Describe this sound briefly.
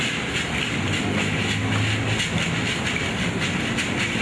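Hand-held gourd rattles shaken in a steady, fast rhythm, a dense continuous rattle.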